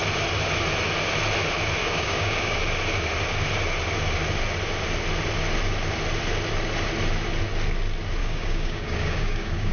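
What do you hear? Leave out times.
Wind rushing over a camera mounted outside a 2013 McLaren MP4-12C Spider, with road noise and the car's twin-turbo V8 running steadily underneath as it cruises.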